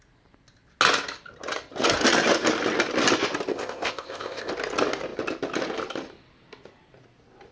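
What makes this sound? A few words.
toy cars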